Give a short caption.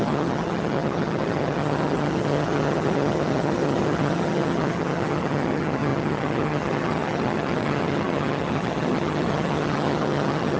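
Steady wind blowing over the microphone.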